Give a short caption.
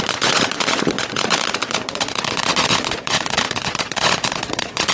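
Fireworks going off. A few sharp bangs and a faint thin whistle come first.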